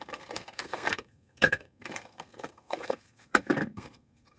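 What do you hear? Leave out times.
Rummaging in a drawer for a new tape runner.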